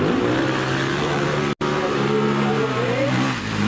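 Motorcycle engine revving hard under load. The pitch climbs, holds high and steady, and cuts out for an instant about two seconds in, then drops and climbs again near the end.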